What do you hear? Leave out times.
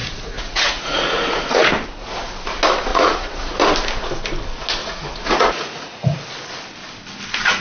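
Scattered clicks, knocks and rustles of small objects being handled, about a dozen short sounds at uneven intervals.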